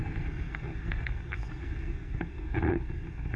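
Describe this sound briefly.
Wind buffeting the camera microphone in flight under a tandem paraglider.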